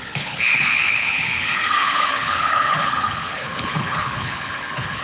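Basketball dribbled on a hardwood gym floor, several bounces, with a drawn-out high-pitched tone over most of it.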